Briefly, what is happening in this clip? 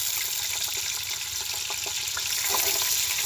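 Fish pieces sizzling as they fry in hot oil in a steel pot.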